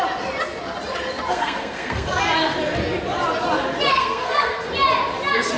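Wrestling crowd in a hall chattering and calling out, with many voices overlapping and no single voice in front.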